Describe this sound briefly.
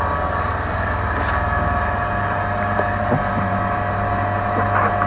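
A steady low droning hum with several steady tones over it, and a few faint ticks.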